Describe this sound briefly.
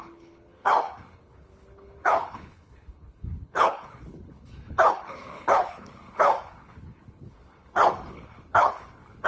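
A dog barking over and over, in quick runs of two to four barks with short pauses between them.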